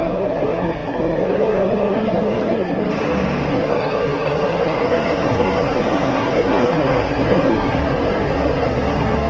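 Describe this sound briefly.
Solaris Urbino 15 city bus heard from on board while driving: its engine and drivetrain run with several pitched tones that slide up and down as it speeds up and slows.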